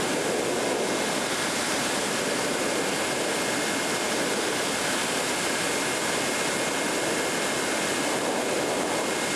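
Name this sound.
grooming blower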